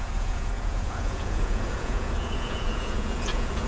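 Olectra electric bus moving off slowly, heard from the driver's cab: a steady low rumble, with a faint thin whine joining about halfway through.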